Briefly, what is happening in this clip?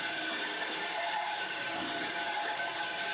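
Wabeco D6000 lathe running with a 19 mm twist drill boring into an aluminium alloy (AlMg3) workpiece clamped on the faceplate, opening up a 7 mm pilot hole. Steady cutting noise with a held high whine.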